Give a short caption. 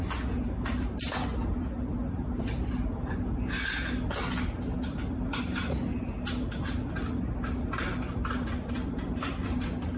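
A screwdriver and small plastic and metal parts clicking, ticking and tapping as screws are driven into a slingshot's plastic grip. There are a few louder knocks.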